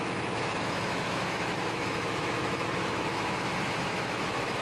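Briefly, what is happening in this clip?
Cummins QSM11 inline-six single-turbo diesel generator set running loudly and steadily at constant speed, with an even hum that does not change.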